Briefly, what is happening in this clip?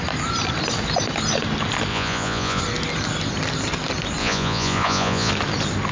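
Irregular small clicks and crinkles from sweet wrappers and the plastic sheet being handled, over steady background noise.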